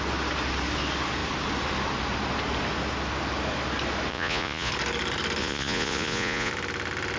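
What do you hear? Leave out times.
Hydraulic breaker on a John Deere backhoe rapidly hammering concrete pavement, a steady fast pounding over the backhoe's diesel engine.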